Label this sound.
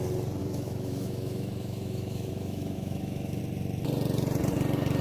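lawn mower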